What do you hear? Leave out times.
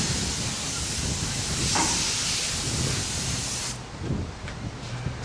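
Airbrush spraying paint with a steady airy hiss.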